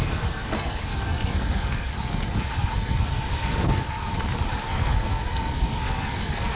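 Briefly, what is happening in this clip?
Wind buffeting the microphone and the rumble and rattle of an electric mountain bike riding a dirt trail.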